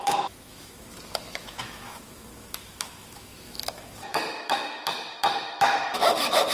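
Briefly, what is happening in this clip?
Workshop sounds of tools working wood: a run of taps and clicks.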